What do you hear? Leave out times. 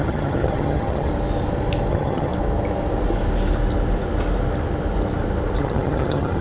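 Eating soaked rice by hand: quiet chewing and the wet squelch of fingers mixing rice in rice water, with a few faint mouth clicks, over a steady background hum.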